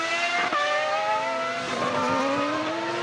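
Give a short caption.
1995 Ferrari 412 T2 Formula 1 car's 3.0-litre V12 screaming at high revs.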